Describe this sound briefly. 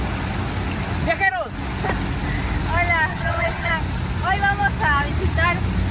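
Steady low rumble of street traffic.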